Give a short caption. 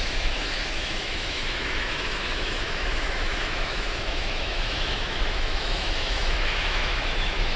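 Steady rushing hiss of a Starship prototype venting propellant on its launch pad during propellant loading, swelling and easing in patches, with a low rumble underneath.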